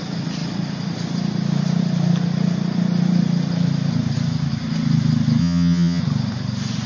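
A low engine hum, as of a distant vehicle, swells over a few seconds and eases off near the end, over a faint steady insect drone.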